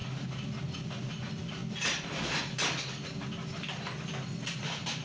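Steady low hum of running forge-shop machinery, with two loud metal clanks about two and three seconds in and two lighter clanks near the end.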